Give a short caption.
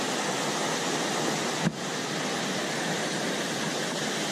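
Steady rush of a mountain waterfall and stream cascading over boulders.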